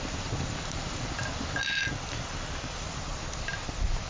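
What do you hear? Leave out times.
A metal spoon stirring a steaming pot of boiling liquid over a wood fire, clinking against the metal pot a few times with short ringing notes over a steady hiss.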